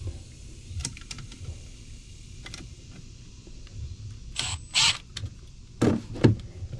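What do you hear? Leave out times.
A cordless impact driver and a wrench working the mounting bolts on a blower motor's bracket: metal clicks and clanks of tools on the bolts.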